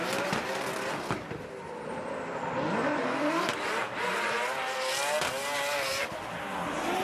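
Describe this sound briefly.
Two drift cars in a tandem drift: their engines rev hard over and over, the pitch repeatedly climbing and dropping, over a steady hiss of spinning, squealing tyres.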